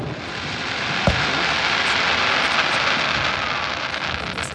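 Aerial fireworks shells bursting: sharp bangs right at the start, about a second in and near the end, with a steady hiss between them.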